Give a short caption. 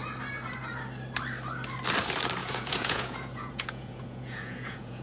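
Plastic bag of shredded mozzarella crinkling as cheese is shaken out and sprinkled by hand. It comes in three crackly spells.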